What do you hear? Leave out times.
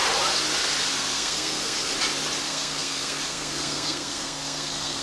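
Chicken pieces just dropped into hot oil in a kadai, sizzling with a steady hiss that slowly dies down. A faint steady low hum runs underneath.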